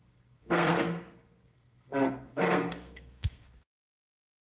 moving a chair out
Taking out a chair aggressively
chair, move, OWI, screeching, sit, sitting